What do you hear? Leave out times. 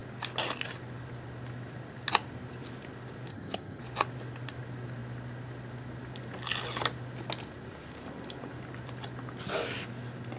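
Paper and adhesive backing being handled by hand.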